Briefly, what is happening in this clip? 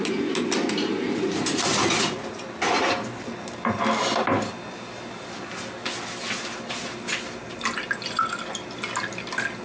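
Kitchen sounds.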